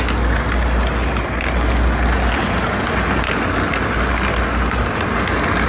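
Electric model train running along its track: a steady low hum and rumble with scattered sharp clicks.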